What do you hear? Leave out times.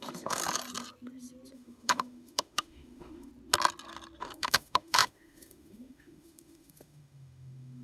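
A metal chain necklace jingling as it is lifted out of its box and handled.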